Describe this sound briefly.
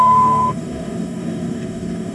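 2003 Dodge Neon's 2.0-litre four-cylinder engine cold-starting: a dashboard chime tone cuts off.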